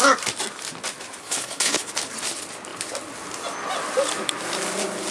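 Rough collie puppies whining, with a short cry at the start and a brief small one about four seconds in, over frequent scratchy rustling and clicking of paws scrabbling on newspaper.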